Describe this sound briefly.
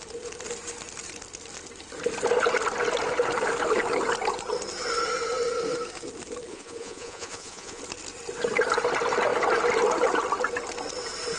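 Scuba diver breathing through a regulator underwater.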